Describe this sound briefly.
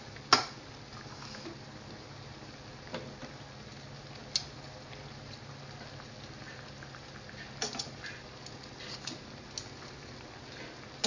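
Metal kitchen tongs clicking and tapping against a stainless pan now and then as onion rings are laid over simmering pork steak, with a steady low hum underneath.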